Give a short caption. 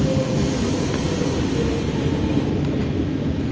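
MIVB metro train heard from inside the carriage, its wheels on the track making a steady, loud rumble in the tunnel. A faint whine falls in pitch as the train slows into a station.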